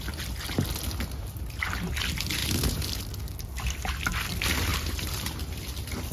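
Water pouring from a plastic jug and trickling and splashing over freshly sawn ash boards, wetting the wood.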